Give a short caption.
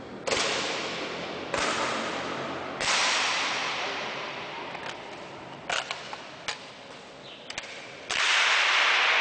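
Air rifle shots, four in all, each a sharp crack that rings on and fades slowly in the hall. Several lighter clicks come in between.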